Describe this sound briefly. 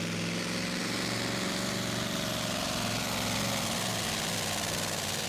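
Magirus Deutz pulling truck's engine running flat out under full load as it drags the weight-transfer sled down the track; a loud, steady note.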